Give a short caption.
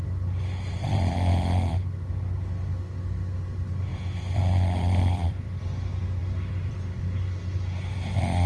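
A sleeping person snoring in a regular rhythm.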